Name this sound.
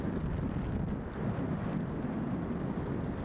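wind noise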